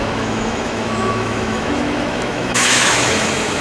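Street traffic: a heavy vehicle's engine running steadily, with a sudden loud hiss of air brakes releasing about three seconds in.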